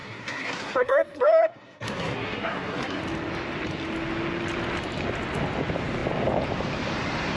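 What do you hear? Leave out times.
Steady wind rush on the microphone and road noise while riding a Varla Eagle One Pro electric scooter at speed.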